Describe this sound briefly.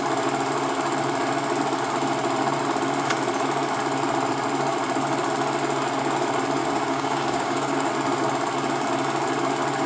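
Cine film projector running steadily.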